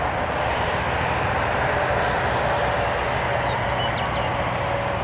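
An Airbus A320 airliner's jet engines giving a steady roar, with a faint steady whine, as it rolls out on the runway after landing.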